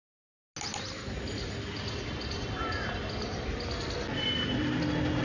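Silence, then two sharp clicks about half a second in, followed by quiet steady background ambience with a few faint bird chirps.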